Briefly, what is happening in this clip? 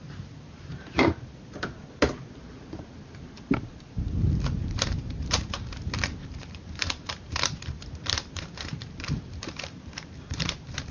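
Guhong v2 3x3 speedcube being turned quickly by hand: irregular runs of sharp plastic clicks as the layers snap round.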